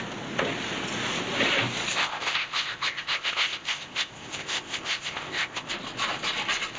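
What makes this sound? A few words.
rubbing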